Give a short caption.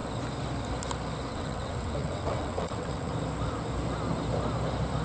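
Insects trilling in one steady, unbroken high-pitched tone. Underneath.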